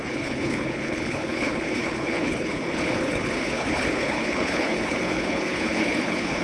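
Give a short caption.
Toyota race truck driving at speed.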